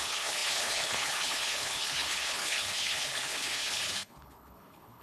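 Potato wedges deep-frying in a pan of hot oil: a steady, loud sizzle that cuts off suddenly about four seconds in.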